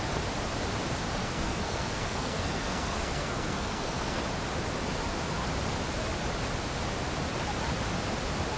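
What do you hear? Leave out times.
Water pouring over the partly frozen Keila Waterfall, a steady, even rush with no change in level. Faint voices come through now and then.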